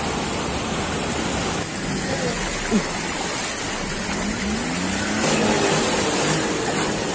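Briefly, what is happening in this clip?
Floodwater rushing over a submerged road and pouring down its edge in a torrent: a steady, loud rush of water.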